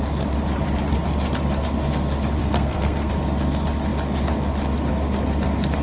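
A boiled egg rubbed quickly over a metal hand grater, faint scraping strokes several times a second, over a low steady hum.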